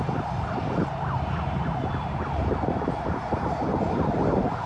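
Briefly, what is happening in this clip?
City street traffic with a siren wailing, its pitch rising and falling.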